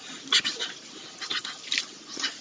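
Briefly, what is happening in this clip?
Shallow rocky stream trickling over stones, with scattered sharp splashes and clicks in the water.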